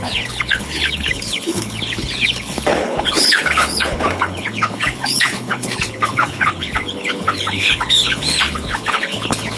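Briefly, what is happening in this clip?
Many young white cockerels clucking and squawking in short, overlapping calls, crowded together in a bamboo carrying basket, with some wing flapping.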